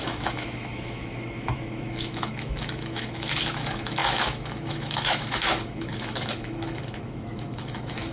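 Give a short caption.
Bowman baseball card-pack wrappers crinkling and tearing open and the cards being handled by gloved hands, in several bursts of crackling rustle. A faint steady low hum runs underneath.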